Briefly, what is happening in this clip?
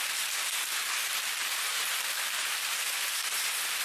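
Steady rain falling as an even hiss, with scattered sharper clicks of individual drops.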